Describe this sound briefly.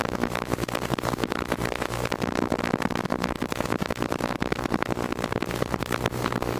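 Small FPV quadcopter's electric motors buzzing and wavering in pitch as it flies, heard with a dense crackle.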